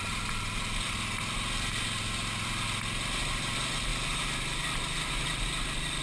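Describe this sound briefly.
Big adventure motorcycle's engine running steadily on a rough gravel trail.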